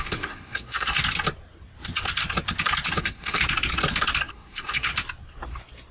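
Typing on a computer keyboard: rapid key clicks in several quick bursts with short pauses, stopping about five seconds in.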